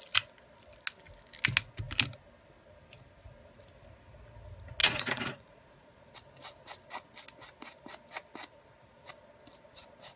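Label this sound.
pry tool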